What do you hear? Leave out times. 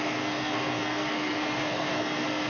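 Hot-air rework station blowing a steady stream of air through its nozzle onto a circuit board: an even rushing hiss with a faint constant hum.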